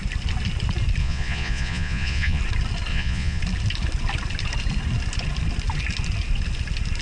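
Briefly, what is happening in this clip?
Underwater sound recorded by a GoPro Hero5 beneath the sea surface: a steady, muffled low rumble of moving water with scattered faint clicks and crackles.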